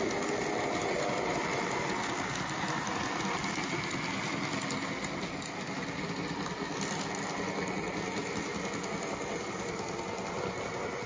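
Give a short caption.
009 narrow-gauge model trains running on layout track, their small electric motors whining.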